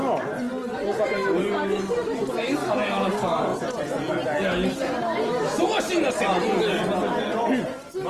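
Several people talking loudly over one another in a crowded room, with laughter near the start.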